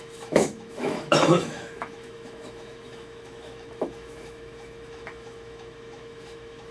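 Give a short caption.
Wooden marking gauge set against a wooden stool leg and drawn along it.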